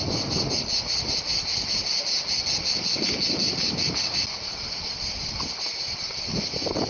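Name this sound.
cicada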